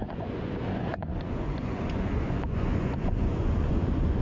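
Storm-swell surf washing steadily on the shore, with wind rumbling on the microphone. A single sharp click about a second in.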